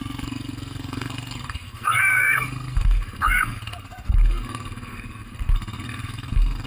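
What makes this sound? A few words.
ATV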